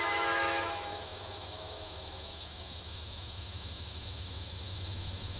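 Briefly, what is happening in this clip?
Norfolk Southern diesel locomotive horn sounding as the train approaches.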